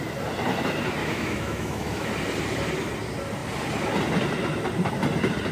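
Tobu Tojo Line electric train passing over a level crossing, its wheels rumbling and clacking over the rail joints. A burst of clacks comes near the end. The crossing's warning bells keep ringing underneath, mostly drowned out by the train.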